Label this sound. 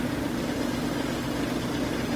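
cup on tray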